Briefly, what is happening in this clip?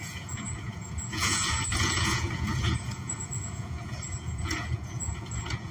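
Interior of a New Flyer XN40 city bus under way.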